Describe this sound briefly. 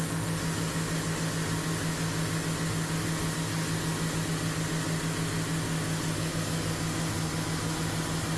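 A boat's engine running steadily while under way, a constant low drone heard from on board.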